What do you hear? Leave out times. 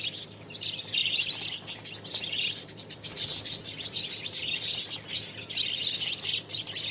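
A flock of budgerigars chattering without a break: many birds warbling and chirping over each other.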